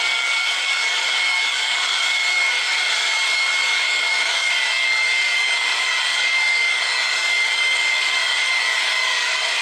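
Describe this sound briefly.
Oster power pipe-threading machine running.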